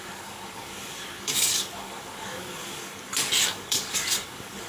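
A few short scrapes and clinks against a glass bowl as chopped strawberries are pushed into it: one about one and a half seconds in, then three in quick succession near the end.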